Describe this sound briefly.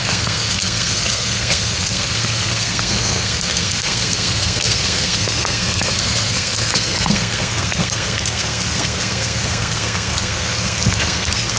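Steady rain falling, a continuous hiss with many sharp individual drop hits.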